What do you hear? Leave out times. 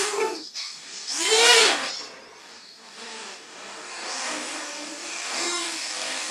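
A 450-size quadcopter's electric motors and propellers whining in flight.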